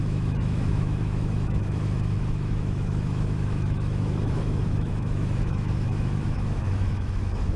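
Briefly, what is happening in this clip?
Motorcycle engine and wind and road noise at speed, heard through a microphone inside the rider's crash helmet.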